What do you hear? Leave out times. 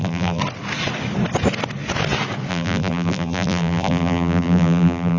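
Twin-shaft industrial shredder chewing up a bicycle: irregular sharp cracks and crunching as the steel frame, spokes and tyre are torn between the cutter discs, over the machine's steady low hum.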